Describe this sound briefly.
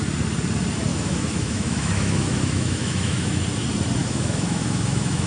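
A steady low rumble with a fast flutter.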